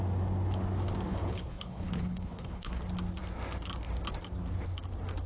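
Light, irregular metallic clicks and clinks of golf clubs knocking together in a carried golf bag, over a low steady hum that shifts in pitch about one and a half seconds in.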